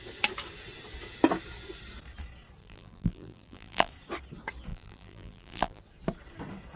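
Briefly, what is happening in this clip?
Water poured from a dipper and splashing in a plastic bowl as eggs are washed by hand.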